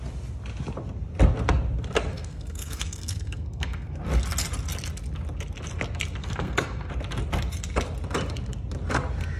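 Keys jangling on a keyring with clicks of a doorknob and lock as a door is shut and locked with a key. A sharp knock about a second in is the loudest sound.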